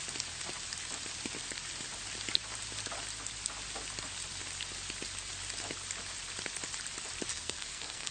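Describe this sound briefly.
Steady rain falling on a wet asphalt road strewn with fallen leaves.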